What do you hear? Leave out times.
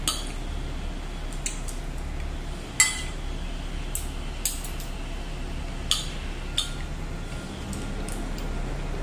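Metal fork and spoon clinking and scraping against a ceramic plate while eating: about a dozen sharp clinks at irregular intervals.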